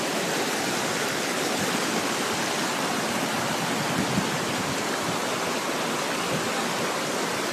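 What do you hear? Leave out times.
Fast mountain stream rushing steadily over rocks, a constant even roar of water. A few short thumps stand out above it.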